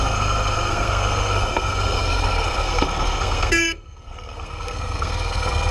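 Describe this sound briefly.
BMW R 1200 GS's boxer twin engine running at low speed.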